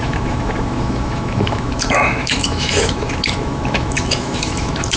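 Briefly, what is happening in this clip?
Close-up eating sounds: a person chewing and biting mouthfuls of army-stew noodles.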